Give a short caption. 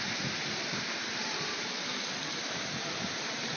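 Steady hiss and splash of ground-level fountain jets spouting up from the paving.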